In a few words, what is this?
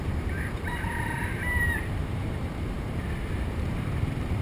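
rooster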